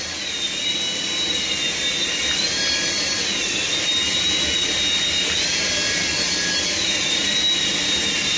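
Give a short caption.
Small coaxial RC toy helicopter's electric motors and rotors whining high in pitch.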